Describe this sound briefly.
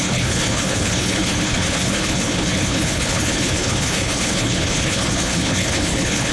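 1976 Chevy Blazer's V8 engine idling steadily with the air cleaner off the carburetor.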